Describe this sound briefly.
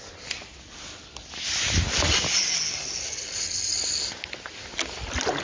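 Fishing rod and reel being worked through a cast and retrieve, with scattered clicks and handling noise.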